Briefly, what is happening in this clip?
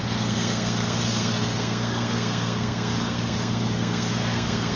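High-pressure hydroblasting rig running steadily, its engine humming under the hiss of water jets blasting the old acrylic coating off a concrete court.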